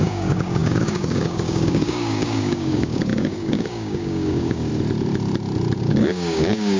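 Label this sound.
dirt bike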